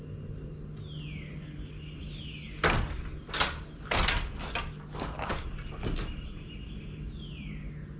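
Panels of a six-panel Doorwin bi-fold glass door being swung shut, giving a run of knocks and clicks over a few seconds as the panels meet and latch. A few falling high whistles sound now and then over a steady low hum.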